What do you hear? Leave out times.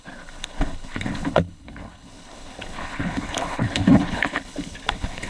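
Underwater sound of a spearfishing dive picked up by the camera.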